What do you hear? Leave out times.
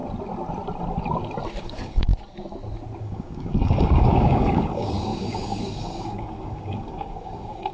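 A scuba diver breathing through a regulator underwater.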